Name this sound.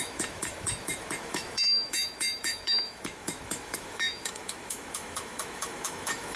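hammer on anvil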